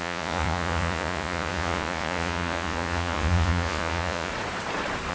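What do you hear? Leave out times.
Heavy rain falling steadily with a constant hiss. Thunder rolls through it several times in low rumbles.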